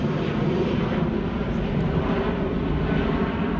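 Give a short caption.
Boeing 737 jet airliner's twin turbofan engines at climb power, a loud steady roar as the jet passes overhead and moves away.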